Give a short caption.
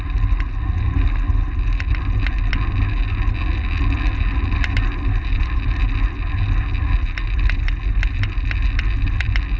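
Wind rushing over the microphone of a camera on a track bicycle at racing speed, a steady heavy low rumble, with the whir of the tyres and drivetrain on the velodrome track and many small ticks and rattles throughout.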